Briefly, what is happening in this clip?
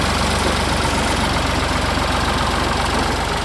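Engine of a 1985 Chevy K10 pickup running steadily as the truck pulls away, slowly fading.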